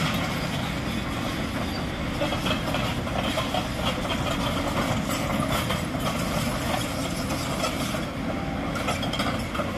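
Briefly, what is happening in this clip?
Sany crawler excavator's diesel engine running steadily, with a whine from its hydraulics and many clanks and rattles from its steel tracks and bucket as it drives forward and digs into a pile of crushed stone.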